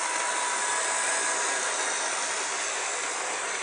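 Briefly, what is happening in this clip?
Model freight train running past on sectional track.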